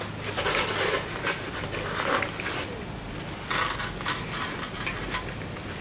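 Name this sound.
fork scraping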